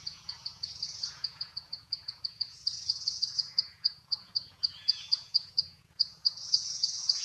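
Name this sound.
insects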